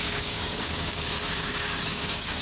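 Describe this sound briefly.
Water hose spraying hard, washing leftover concrete and rocks off the back of a concrete mixer truck, over the steady running of the truck's diesel engine.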